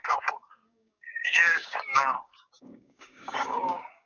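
A man sneezing: a loud voiced burst about a second in, then a second, noisier one near the end, with speech just before.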